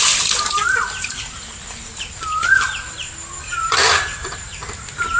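Water splashing as an aluminium pot is rinsed, then one sharp metal clank about four seconds in as a wok is set down on a stack of aluminium pots. A bird repeats a short rising call about every second and a half.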